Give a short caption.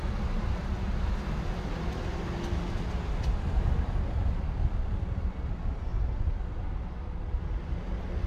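Car being driven, heard from an action camera mounted on the outside of the car: a steady low rumble of engine, tyre and wind noise.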